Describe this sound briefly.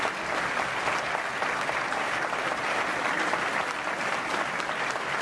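Audience applauding steadily, a dense wash of many hands clapping with no break.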